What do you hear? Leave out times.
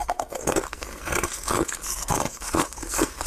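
Hard ice cubes being bitten and chewed close to the microphone.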